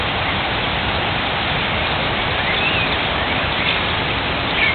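Steady outdoor background hiss, with a few faint short chirps about a third of the way in, near the middle and near the end.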